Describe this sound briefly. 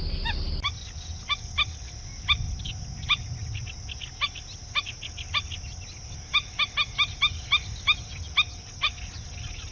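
Short, sharp bird calls repeated over a steady high-pitched insect drone.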